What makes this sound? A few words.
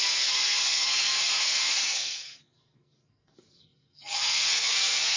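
cordless drill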